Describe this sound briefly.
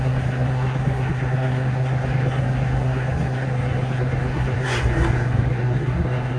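Kioti CK30 compact diesel tractor idling steadily.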